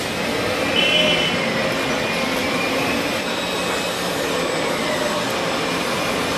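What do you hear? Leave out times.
Radio-controlled model road roller rolling over loose grit, a steady rasping crunch with small clicks.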